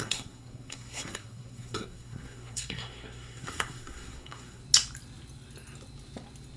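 A metal spoon scrapes and taps in a small plastic cup of applesauce, with soft close-up eating and lip sounds. There are several sharp clicks, the loudest about four and a half seconds in, over a steady low hum.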